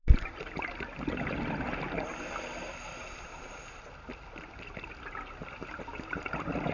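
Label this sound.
scuba bubbles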